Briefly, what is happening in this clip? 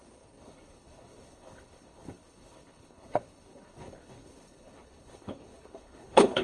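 Tools and parts being handled while an ATV's front bumper is unbolted.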